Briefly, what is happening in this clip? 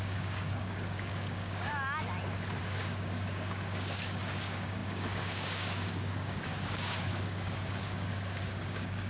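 Speedboat engine idling with a steady low hum while water laps and splashes against the hull, with wind on the microphone. A few brief high-pitched cries break in.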